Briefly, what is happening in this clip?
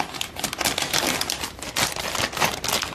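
Plastic crinkling and rustling as a photo card and a plastic photocard holder keyring are handled.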